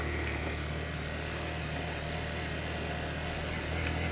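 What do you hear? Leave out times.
Dirt bike engine running while riding on a dirt track, its note shifting with the throttle.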